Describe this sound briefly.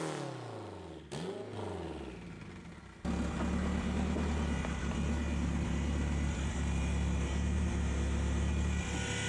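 Turbocharged K20 four-cylinder in a Honda Civic idling steadily.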